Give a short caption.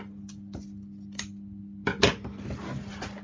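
Red liner tape being handled and pressed down onto card: scratchy rustling and rubbing with a few sharp clicks.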